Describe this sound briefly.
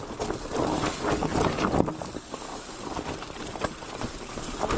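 Loaded bikepacking bike clattering over rough, rocky trail.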